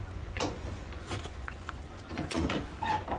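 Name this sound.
tractor hitch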